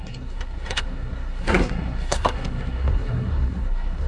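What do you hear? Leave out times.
4x4 driving over a rough dirt track, its engine running with a low rumble that revs up and eases off, with knocks and rattles from the bumps.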